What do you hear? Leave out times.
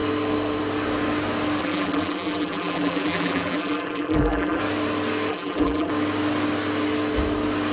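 Red canister vacuum cleaner running steadily, a motor hum with a high whine and airflow hiss, with a few low thumps along the way.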